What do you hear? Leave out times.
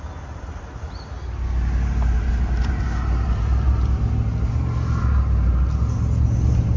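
Lifted 2022 Chevrolet Silverado 1500 Trail Boss on 42-inch Toyo mud-terrain tires driving on the road.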